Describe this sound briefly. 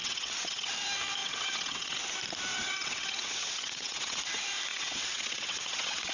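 Hand woodcarving: a mallet tapping rapidly on a carving gouge as it cuts into a wooden relief panel.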